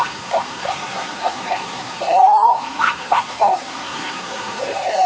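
Stream water rushing over rocks, a steady background. Over it comes a quick series of short rising calls, then two long drawn-out calls, one about two seconds in and one near the end; these calls are the loudest sounds.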